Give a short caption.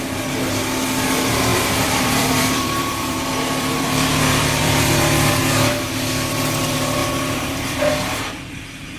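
Steady engine-like hum of a running motor.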